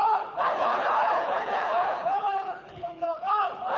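Members of parliament shouting protest slogans together in unison, a loud group chant of repeated rising-and-falling calls about one a second, obstructing the House.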